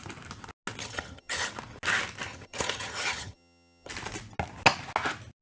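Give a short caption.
Cardboard blaster box being opened and foil trading-card packs torn open, with repeated tearing and crinkling of the wrappers in short bursts.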